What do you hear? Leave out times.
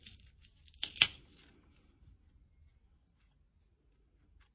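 Stiff die-cut paper feathers being picked up, handled and set down on a paper-covered table: papery rustling with light, sharp taps.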